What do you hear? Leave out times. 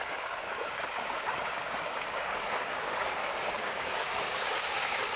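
A tightly packed shoal of hybrid magur catfish thrashing at the pond surface in a feeding frenzy, a steady churning and splashing of water with many small slaps and drips.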